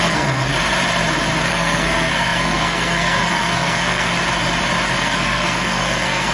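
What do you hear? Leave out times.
Electric countertop blender running, puréeing tomatoes, tomato paste, water and spices into a sauce.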